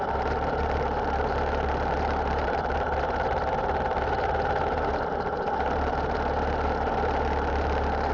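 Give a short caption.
Motorcycle engine running steadily under way, with a few brief dips in level, picked up by a camera mounted on the bike.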